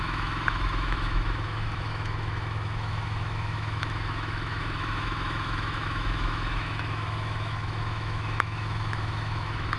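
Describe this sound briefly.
An engine running steadily at an even speed, with a few faint clicks over it.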